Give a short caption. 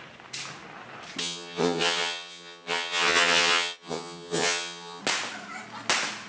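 Firecrackers and fireworks going off in quick succession.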